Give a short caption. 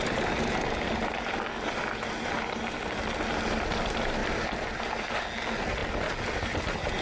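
Mountain bike rolling along a dirt forest trail: steady tyre noise on the loose surface, with frequent small clicks and rattles from the bike over roots and stones.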